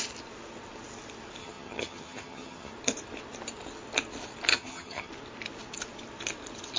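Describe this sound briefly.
Eating sounds from cheese-powdered fried chicken and a cheese ball.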